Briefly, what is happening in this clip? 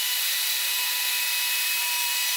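Plunge router on a router sled running steadily while its bit mills across the face of a wide wooden slab to flatten it.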